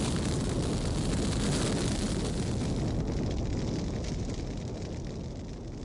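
Explosion with fire: the dense rumble of the blast and burning at full strength. Its upper range thins out about two and a half seconds in, and then the whole sound fades steadily toward the end.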